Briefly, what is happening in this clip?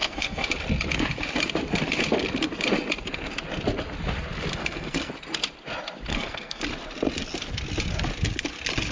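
Mountain bike riding over rocky singletrack: tyres rolling on dirt and rock with frequent clicks, knocks and rattles from the bike as it hits bumps, over a steady low rumble of wind on the camera microphone.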